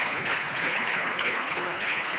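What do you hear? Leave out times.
Applause from a group of parliamentary deputies.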